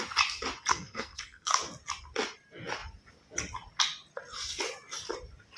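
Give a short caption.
A person chewing and biting food, with many irregular wet mouth clicks and smacks, eating rice, pork curry and boiled broccoli by hand.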